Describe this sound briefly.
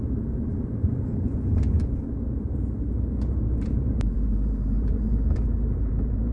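Car engine and tyre noise heard from inside the cabin while driving: a steady low rumble.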